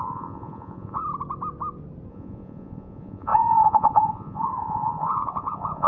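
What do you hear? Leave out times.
Zebra dove (perkutut) cooing.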